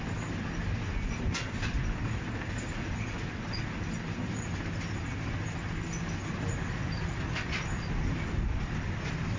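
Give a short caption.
Potato harvester running: a steady low drone from the machine, with frequent knocks and rattles as potatoes tumble over its web conveyor and picking table.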